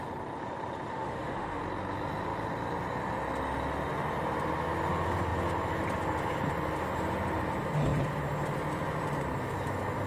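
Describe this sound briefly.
Detroit Diesel Series 60 diesel engine of a 2002 MCI D4000 coach, heard from the back of the bus while driving. The engine note rises and shifts as it pulls.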